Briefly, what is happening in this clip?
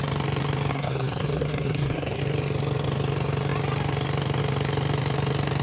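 Old Petter diesel engine running steadily at a fast, even beat, powering a tubewell water pump.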